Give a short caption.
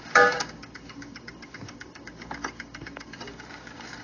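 Waterbury mantel clock movement ticking steadily, while its minute hand is turned by hand.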